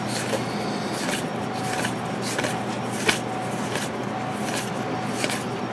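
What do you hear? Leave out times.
Football trading cards being flicked off a stack and laid onto piles: soft rustling of card stock with scattered light clicks and taps.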